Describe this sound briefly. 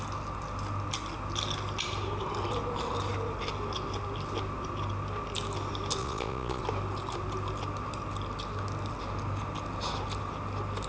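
A person eating braised pork hock (humba) with the fingers: wet chewing, biting and lip-smacking, many short clicks, over a steady background hum.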